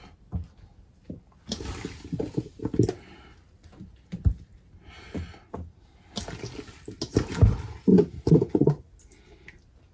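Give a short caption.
Juicy cinnamon-sugar-coated apple chunks being scooped by hand from a steel bowl and dropped onto cake batter in a metal tube pan: wet squishing and plopping in irregular spells.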